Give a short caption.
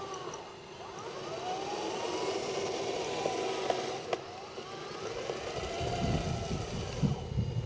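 Radio-controlled Liebherr 634 crawler loader model driving and pushing sand, its motors whining up and down in pitch over and over as it speeds up and slows down, with a hiss over the whine.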